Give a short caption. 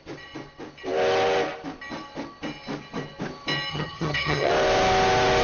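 Sierra Railway #3, a 4-6-0 steam locomotive, blowing its rebuilt chime whistle loud and clear in the long, long, short, long pattern of a grade-crossing signal.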